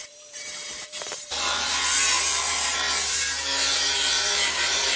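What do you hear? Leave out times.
Angle grinder with a thin cut-off disc cutting through the rusted sheet-steel rocker panel of a 1969 Camaro.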